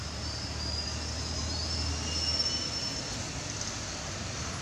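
Low, steady rumble, like a motor vehicle's engine, loudest in the first two and a half seconds and then easing, over a steady background hiss. A few faint, thin high whistles come in the first three seconds.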